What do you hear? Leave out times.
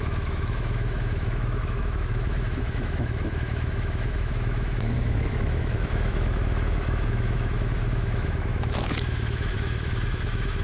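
BMW R1200GS Adventure's water-cooled boxer-twin engine running while riding, with a loud, steady low rumble.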